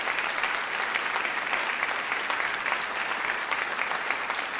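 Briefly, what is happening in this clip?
Audience applauding.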